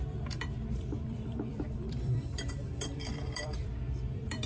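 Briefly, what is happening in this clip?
Metal cutlery clinking and scraping against ceramic plates, about a dozen sharp clinks.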